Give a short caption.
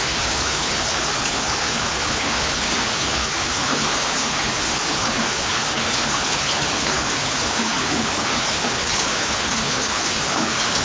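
Heavy rain falling steadily, an even, unbroken hiss of drops.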